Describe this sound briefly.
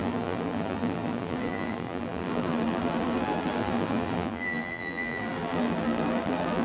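JR Kyushu KiHa 200 series diesel railcar creeping into a station, running with a steady rumble and low hum. Its wheels squeal in thin, high-pitched tones that fade and return.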